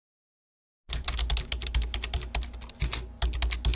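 Rapid typing on a keyboard: a quick, uneven run of clicking keystrokes that starts about a second in, with a short break about three seconds in.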